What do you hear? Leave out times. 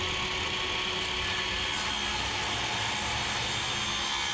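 Hercules 20V cordless circular saw running at full speed and cutting across a wooden top rail, a steady high whine.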